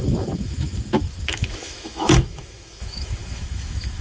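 A travel trailer's rear storage door shut with a single loud thud a little past halfway through, after a few faint clicks of the door being handled, over a low rumble on the microphone.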